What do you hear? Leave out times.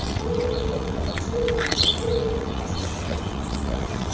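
A cat crunching dry kibble in scattered small clicks, while small birds chirp now and then over a steady low outdoor rumble.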